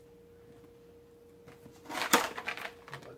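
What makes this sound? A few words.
plastic bag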